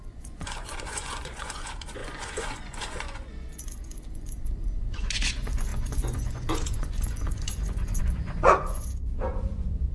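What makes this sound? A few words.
dog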